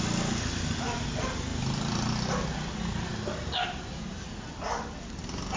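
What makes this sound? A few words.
dog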